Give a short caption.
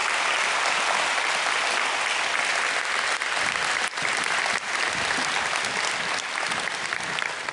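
A large audience applauding.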